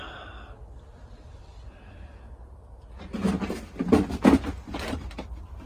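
A few knocks and scraping thuds, clustered about two and a half to four and a half seconds in, from movement among the fallen bricks and debris of a collapsed clay chimney.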